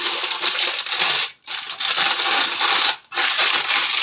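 Aluminium kitchen foil crinkling as it is wrapped by hand around a flatbread roll, in three spells of crackling broken by two short pauses.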